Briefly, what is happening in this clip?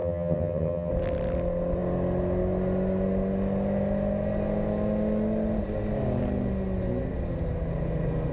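Race car engine heard from inside the cockpit at speed, running hard with its revs climbing and falling back several times as the car is driven around the circuit.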